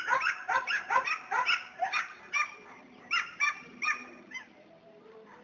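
A dog yipping and barking in short, high calls, about three a second at first, then more spaced out, trailing off about four and a half seconds in.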